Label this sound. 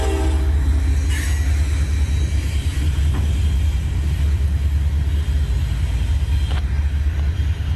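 freight train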